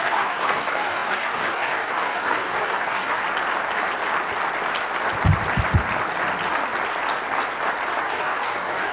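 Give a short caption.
Audience applauding steadily in a lecture theatre, many hands clapping at once.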